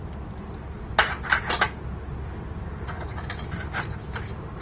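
Small metal parts clinking and clicking as a screw, self-locking nut and bracket are fitted by hand to an aluminium solar-panel mounting rail. A quick run of three or four sharp clinks comes about a second in, followed by lighter scattered clicks.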